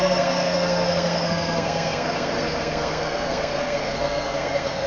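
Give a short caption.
Hotpoint WM63 washing machine's drum and motor winding down after the final spin. The whine falls steadily in pitch and the sound fades away.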